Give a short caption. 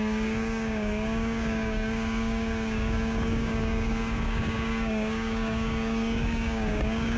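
Snowmobile engine running at a steady high speed under way.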